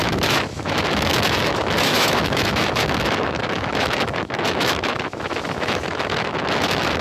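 Strong cyclone wind buffeting the microphone in loud gusts that surge and ease, with brief lulls about half a second in and near the end.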